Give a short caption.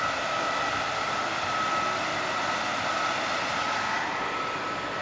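Diesel engine of a cab-over semi-trailer prime mover running as it drives slowly past.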